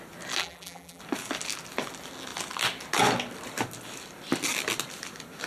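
Shrink-wrapped cardboard box being handled and turned over on a wooden table: irregular crinkles of the plastic wrap and light knocks, the loudest about three seconds in.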